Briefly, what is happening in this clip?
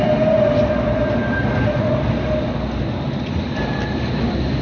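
Blue ZET TMK 2200 low-floor tram's wheels squealing on curved track as it approaches, with high squeals that come and go over a steady rumble of the tram and street.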